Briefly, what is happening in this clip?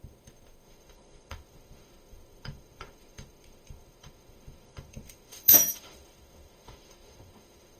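Scattered small ticks and clicks of a drill bit being twisted by hand into a resin model part.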